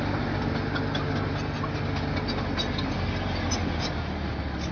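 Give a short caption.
Diesel engine of heavy construction machinery running steadily.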